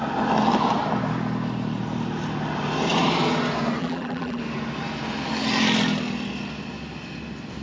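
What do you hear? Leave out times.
Motor vehicle and road noise on a drive.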